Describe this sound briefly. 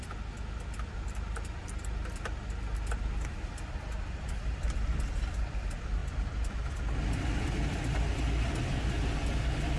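Hyundai Porter II's diesel engine idling, heard from inside the cab as a steady low rumble.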